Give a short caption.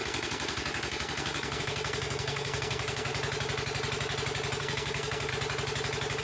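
Engine of a water-well drilling rig running steadily under load as the drill bores deep.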